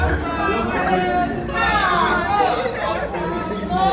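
Excited overlapping chatter of greeters' voices calling out in welcome, with one long exclamation falling in pitch about halfway through.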